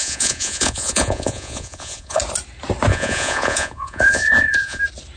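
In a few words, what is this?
hammer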